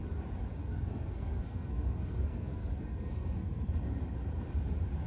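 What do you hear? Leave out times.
Freight train of open-top gondola cars rolling past, a steady low rumble of steel wheels on the rails.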